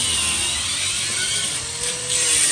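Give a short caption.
Angle grinder with a cut-off wheel cutting through the rusty sheet-steel roof skin of a 1967 Pontiac Firebird.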